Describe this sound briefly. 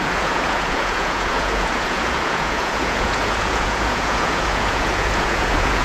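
Trout stream water flowing with a steady rush.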